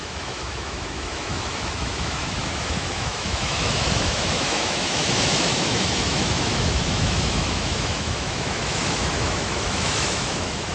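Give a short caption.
Ocean surf: waves breaking and washing up the shore in a continuous rush that grows louder and softer in long swells, with several hissing crashes as waves break.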